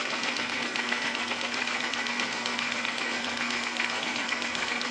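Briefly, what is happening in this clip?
Metal lathe running steadily under power while turning down a piece of rod held in an R8 collet.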